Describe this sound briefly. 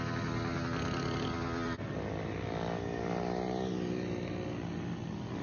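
Several small motorcycles, Honda Grom mini bikes among them, running and revving as a group rides by. Their engine pitch rises and falls as bikes pass close.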